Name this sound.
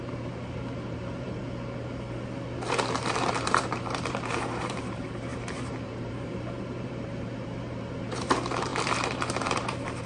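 shredded cheese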